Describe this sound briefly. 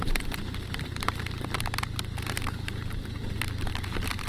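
Motorcycle engine running steadily while riding in heavy rain, with raindrops spattering and ticking on the camera.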